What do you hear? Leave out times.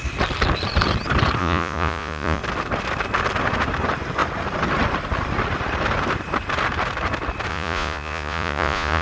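Wind rushing over the microphone while riding a motorcycle along a road, with the bike's engine and road noise running steadily underneath.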